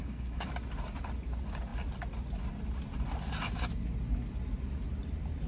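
Brief spells of rustling and crinkling from paper fast-food packaging as a woman handles and eats her food, about a second in and again around three seconds in, over a steady low rumble inside the car.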